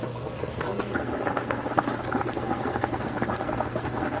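Clams and their juices sizzling and bubbling in a hot frying pan, a steady dense crackle, as white wine is poured in over the opened clams.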